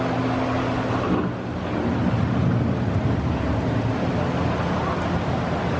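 Ride boat gliding through the attraction's show scene: a steady rushing, watery noise with a low hum that breaks off about a second in.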